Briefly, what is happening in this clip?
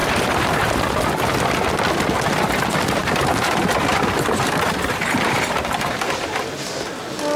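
Horse-drawn carriage moving off: hooves and iron-rimmed wheels on gravel make a dense, steady clatter of many small clicks.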